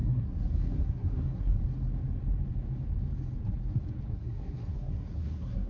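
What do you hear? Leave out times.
Car driving through city streets, heard from inside the cabin: a steady low rumble of engine and tyre noise.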